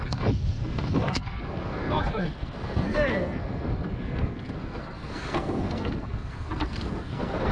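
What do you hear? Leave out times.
Wind buffeting the microphone over the rush of water along a rowed surf boat's hull, with the oars working through the water.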